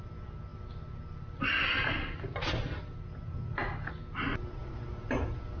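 A man's strained, heavy breathing and gasps as he heaves on a long breaker bar against a seized camshaft sprocket bolt, with a few sharp clicks from the tool.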